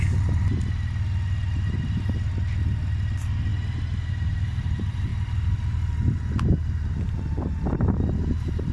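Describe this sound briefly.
Motorcycle engine idling steadily, a low even hum.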